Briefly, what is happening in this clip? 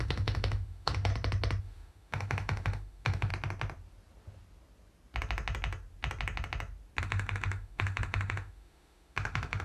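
Keys of an Aula F75 mechanical keyboard being pressed.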